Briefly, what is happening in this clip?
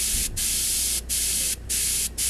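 Airbrush hissing as it sprays paint in a string of short strokes.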